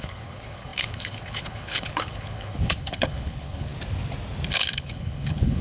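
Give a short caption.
Irregular sharp clicks and light clatter of things being handled.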